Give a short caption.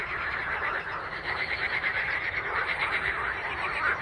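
Chorus of many frogs calling together, a continuous mass of rapid pulsed calls with no breaks.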